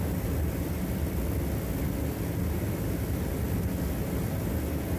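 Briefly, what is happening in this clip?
A steady low mechanical drone, like a fan or machine running, throughout.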